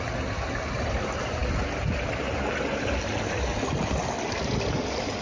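Steady hubbub of a crowd, an even rushing background noise with a few low thuds.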